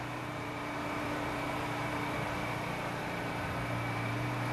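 R179 subway train moving along the platform, a steady electric hum over the rumble of the cars on the rails; the low part of the hum grows stronger about three and a half seconds in.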